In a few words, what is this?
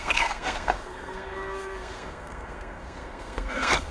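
cleaver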